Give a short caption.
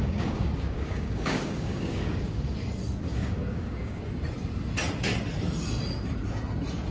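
Double-stack intermodal freight train rolling past at close range: a steady low rumble of steel wheels on rail, broken by scattered sharp clanks and clicks as the well cars pass.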